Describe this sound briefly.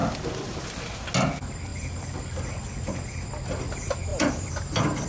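Meat sizzling on an outdoor grill while metal tongs click against the grate a few times.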